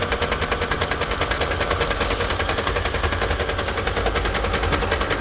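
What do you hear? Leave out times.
Bernina Artista 200 computerised sewing machine stitching out an embroidery through its embroidery module, the needle going in a fast, even run of clicks.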